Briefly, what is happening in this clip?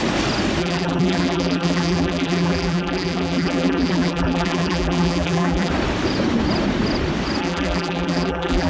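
Small Lake Huron waves washing in at the shore.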